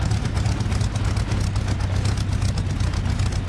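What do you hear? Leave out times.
Rolls-Royce Griffon 58 V12 aero engine running steadily, turning its contra-rotating propellers, with a loud, even, low exhaust note.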